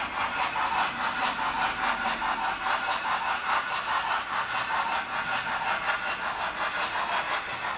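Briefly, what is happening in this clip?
Hornby R2894XS Duchess OO-gauge model steam locomotive's DCC sound decoder playing steam sounds.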